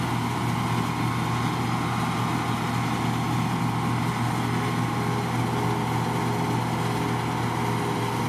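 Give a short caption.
New Holland Clayson 8070 combine harvester running steadily under load while cutting and threshing winter barley: its diesel engine drones evenly together with the whirr of the header and threshing machinery.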